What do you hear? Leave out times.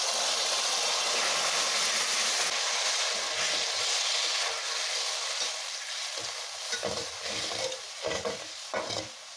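Flat metal spatula scraping and stirring sugar in a metal pot in quick repeated strokes.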